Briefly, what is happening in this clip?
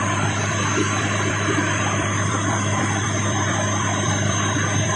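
Steady cabin drone of a turboprop airliner's engines and propellers: a deep, even hum over a constant rush of airflow, with no change in pitch.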